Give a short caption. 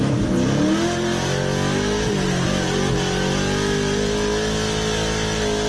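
Race truck's engine heard from inside the bare cab while driving.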